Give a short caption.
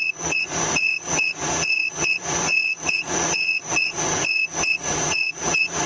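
Small metal clicks and clinks as a steel part is fitted into a metal lathe's chuck.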